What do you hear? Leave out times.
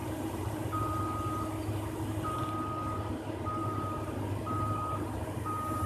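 Komatsu PC200 excavator's diesel engine revving up from idle and working hard under hydraulic load.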